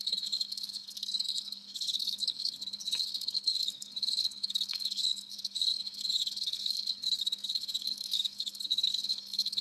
Close recording of crickets inside a plastic box during a laboratory with children in CECREA La Ligua (Chile).
The cricket are "fulvipennis" crickets, around 300 crickets are inside the box.
Recorded during the night trough two Sanken Cos11 D microphones, on a Zoom H1 recorder.
Recorded on 10th of July 2019.
Provincia de Petorca, Región de Valparaíso, Chile, July 2019